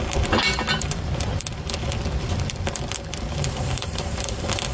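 Wood fire crackling inside a clay tatakua oven, kindling and dry leaves burning under stacked logs: irregular sharp pops and snaps over a low steady rumble.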